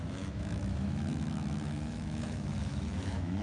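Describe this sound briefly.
Many demolition derby cars' engines running and revving together, pitch rising and falling constantly, with occasional sharp bangs of impacts.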